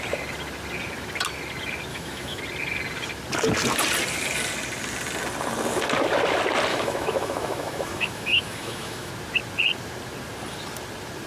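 A rod and reel handled and a baited rig cast out: a sharp click, then two spells of rustling, swishing noise from the cast and line. A few short high chirps follow near the end.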